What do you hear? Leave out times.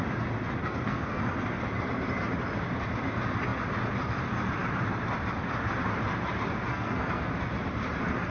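Heavy freight train passing close by.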